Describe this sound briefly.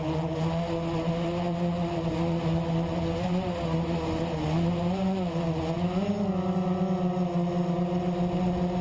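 Blade 350 QX quadcopter's four electric motors and propellers buzzing, heard from the camera mounted on the drone itself.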